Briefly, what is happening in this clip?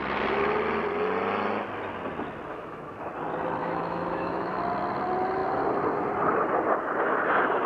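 Small diesel locomotive of a narrow-gauge beach train running with its engine note rising and falling, over a clattery rumble of the train moving along the track.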